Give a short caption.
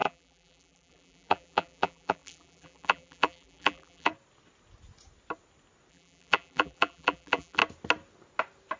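Kitchen knife chopping button mushrooms on a wooden cutting board.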